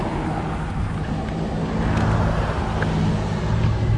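Road traffic noise, with a car going by on the road alongside that swells in loudness from about one and a half seconds in.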